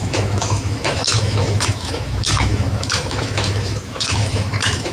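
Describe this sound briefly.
Close-up chewing and biting of fried chicken lollipop dipped in chutney: irregular wet mouth sounds broken by sharp little crunches and clicks.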